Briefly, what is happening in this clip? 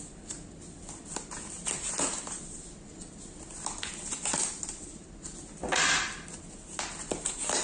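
Tarot and oracle cards being shuffled and handled by hand: bursts of quick flicking and rustling, with a few single sharper card slaps.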